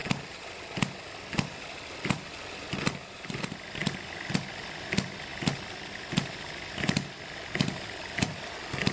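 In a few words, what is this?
model engine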